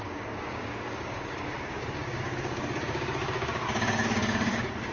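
An engine running steadily with a low hum. It grows louder toward a peak about four seconds in, then drops back.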